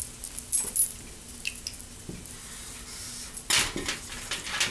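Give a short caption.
Marker writing on a board.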